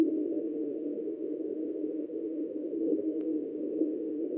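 Shortwave receiver audio of a very low-power HiFer Morse code beacon. One strong keyed dash of a steady low tone ends about a quarter second in. The signal then fades down into band noise (hiss), with the beacon's tone only faintly heard under it.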